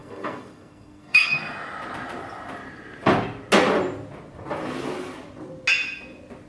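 Glass liquor bottle and shot glasses knocking and clinking on a tabletop, with liquid poured into the glasses between the knocks. Four sharp knocks: the loudest, with a bright ring, about one and a half seconds in, two close together near the middle, and another ringing one near the end.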